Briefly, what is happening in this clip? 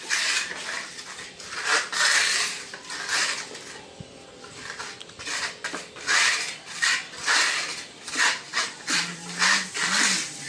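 Hand trowel scraping and rubbing over a fresh cement floor in repeated short strokes, working red colour into the surface to polish it.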